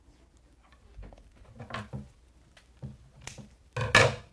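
Electrical tape being peeled off its roll in a few short pulls, then scissors cutting a piece off about four seconds in; the cut is the loudest sound.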